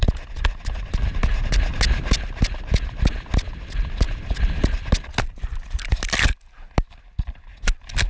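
Body-mounted action camera on a running Giant Schnauzer: rapid, irregular knocks and thumps as the camera jolts with each stride, over a low rumble of wind on the microphone. About six and a half seconds in, the thumping thins out to a few separate knocks.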